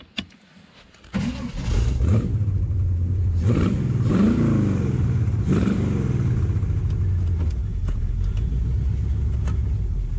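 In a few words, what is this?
car engine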